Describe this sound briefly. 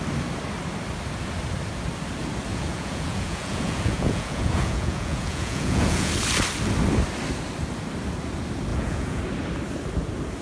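Ocean waves surging over a rocky reef shelf and pouring back off its ledges in a steady rush.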